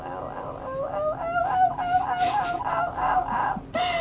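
A woman whimpering and squealing in pain as a needle injection goes in: a high, quavering moan that turns into a string of short squealing cries about a second in.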